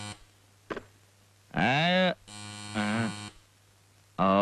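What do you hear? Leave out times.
Garbled, buzzing voice from a telephone handset's earpiece. Two stretches of steady buzz alternate with wavering, voice-like sounds, like a caller speaking unintelligibly down the line.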